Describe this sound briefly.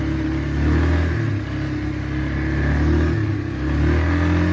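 2004 Yamaha Kodiak 450 ATV's single-cylinder four-stroke engine running while riding, its pitch rising and falling again and again as the throttle is opened and eased off.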